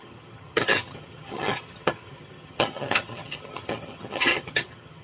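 Metal spatula scraping and clinking against a perforated metal idli-stand plate and pot as a whole marinated chicken is turned over while it steams: a series of short, irregularly spaced scrapes and knocks.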